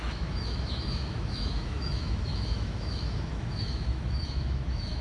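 A high, short chirp repeated evenly about twice a second, each note dropping at its end, starting about half a second in, over a low steady hum.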